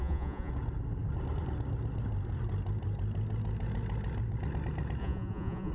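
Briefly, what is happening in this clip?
Engine of a pickup truck converted to run on tank tracks, running steadily as it drives around.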